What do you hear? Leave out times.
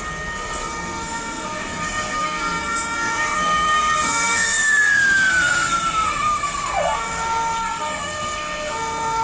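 Two fire engines' two-tone sirens alternating high and low over street traffic, with more than one siren sounding at once.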